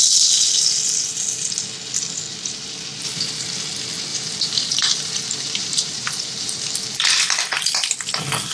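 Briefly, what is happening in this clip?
Running and spraying water in hissing spells, with irregular knocks, clatters and scrapes of handling, over a faint steady machine hum.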